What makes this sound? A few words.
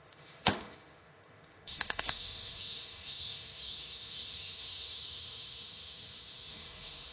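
cicadas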